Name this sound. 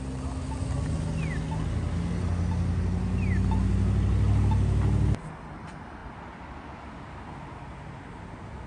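light rail train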